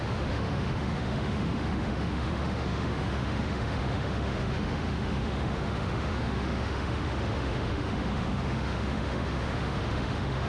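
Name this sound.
airplane engine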